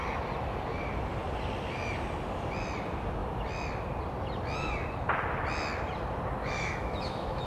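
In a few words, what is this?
gull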